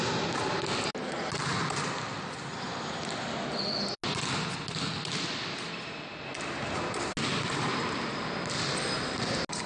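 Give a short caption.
A basketball bouncing repeatedly on a hard court floor as a player dribbles, each bounce a sharp knock ringing in a large gym hall.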